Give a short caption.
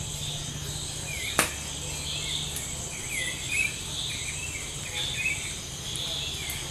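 Outdoor ambience: a steady high insect drone with birds chirping, and a few sharp pops from the wood fire under the spit-roasting chicken.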